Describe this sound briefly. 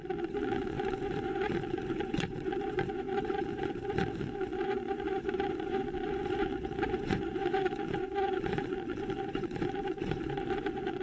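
Steady wind and road noise on a bicycle-mounted camera's microphone while cycling in city traffic, with a steady hum under it and a few light knocks.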